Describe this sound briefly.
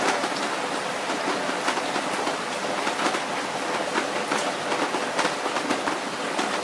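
Heavy rain falling steadily, with a dense patter of single drops striking nearby surfaces.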